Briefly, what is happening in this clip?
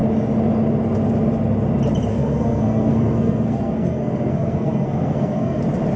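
Neoplan N 4416 Centroliner city bus driving, heard from inside the cabin.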